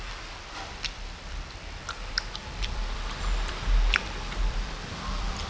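Close-up mouth sounds of chewing a chocolate-coated ice cream bar: scattered, irregular wet clicks and smacks, with low thumps around the middle and the sharpest click about three and a half seconds in.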